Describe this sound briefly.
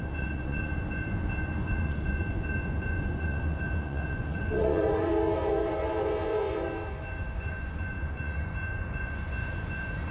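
Norfolk Southern freight locomotive's air horn sounding the grade-crossing signal as the train approaches: two long blasts, a short one.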